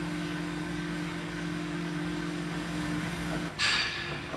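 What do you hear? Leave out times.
A steady machine hum.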